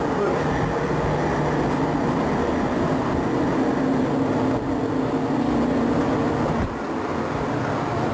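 Steady din of shipboard machinery and ventilation inside a warship's passageway, with a low steady hum under it and faint voices in the background.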